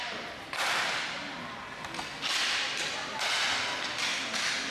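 Inline hockey sticks striking the puck on a hard sports-hall floor: about four sharp cracks, each ringing on in the hall's echo.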